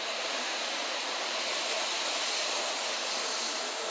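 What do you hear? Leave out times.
A 16-car N700 series Shinkansen pulling out past the platform.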